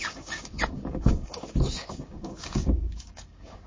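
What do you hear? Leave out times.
Dog scratching and scraping at a tiled floor in quick, irregular runs of strokes.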